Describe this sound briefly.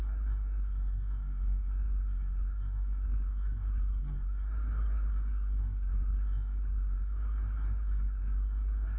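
Rally car engine running at a steady, low note, heard from inside the stripped, roll-caged cabin with a heavy low rumble.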